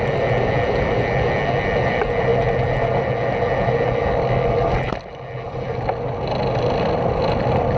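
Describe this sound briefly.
Wind rushing over a camera on a moving road bike, with tyre and road noise, steady with a few sudden brief dips.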